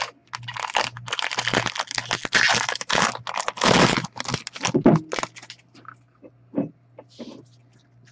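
A trading-card pack's plastic wrapper being torn open and crinkled by gloved hands, a dense crackle for about six seconds. After that come only a few soft clicks and taps as the stack of cards is handled.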